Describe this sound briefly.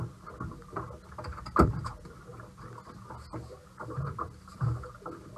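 Sounds of a small fishing boat on the water: irregular knocks and sloshing.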